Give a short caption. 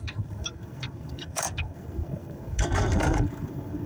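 Low engine and road rumble inside a moving car's cabin.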